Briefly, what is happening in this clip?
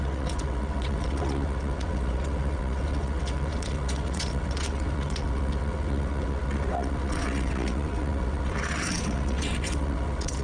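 3D-printed plastic caster parts and a steel bolt and hex nut being handled and fitted together: scattered light clicks, taps and small metallic clinks.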